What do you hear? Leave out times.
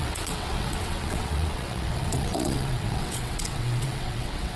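A few faint, sharp metallic clicks as steel tweezers touch the watch case and crown and the link bracelet shifts in the hand.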